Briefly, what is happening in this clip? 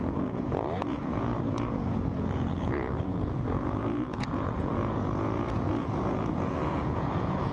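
Motocross bike engine running hard at racing speed, its pitch rising and falling steadily as the rider revs and shifts through the turns and jumps.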